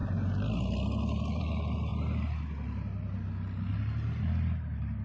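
Heavy truck's engine running steadily as the vehicle drives, easing slightly about two seconds in.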